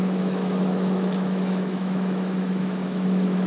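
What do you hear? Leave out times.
A steady low hum holding one pitch, with a few faint short ticks over it.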